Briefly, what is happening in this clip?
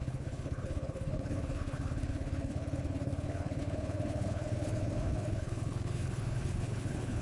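TVS Apache RTR 180's single-cylinder four-stroke engine running at low, fairly steady revs as the motorcycle is ridden slowly.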